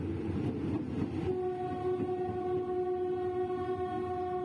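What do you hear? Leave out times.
A train approaching and passing close by, its rumble growing louder.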